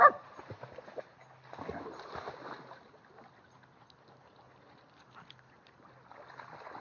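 A dog barks twice in quick succession. After that comes splashing water, in two spells, as dogs swim in the river.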